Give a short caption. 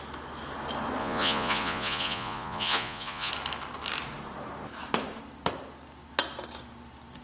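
The aluminium tubes and plastic end block of a suitcase's telescoping handle being handled and pried at: scattered clicks and knocks.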